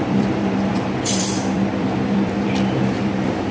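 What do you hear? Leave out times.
A steady low mechanical hum, as of a motor or fan running.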